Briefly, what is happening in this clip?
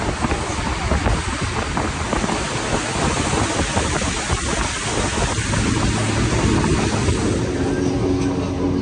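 Interior of a moving passenger train.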